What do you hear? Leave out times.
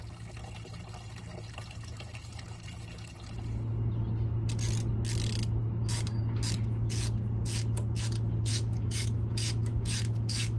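A steady trickle of running liquid.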